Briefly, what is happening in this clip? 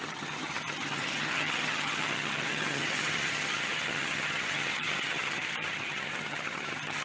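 Heavy rain pouring steadily on a road with passing traffic.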